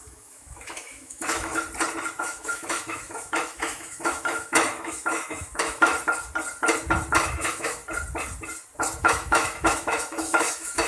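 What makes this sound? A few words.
spatula stirring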